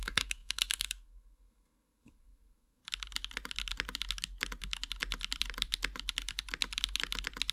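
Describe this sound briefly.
Steady typing on a mechanical keyboard fitted with Akko V3 Cream switches: tactile Cream Blues, stock and lubed, and lubed linear Cream Yellows.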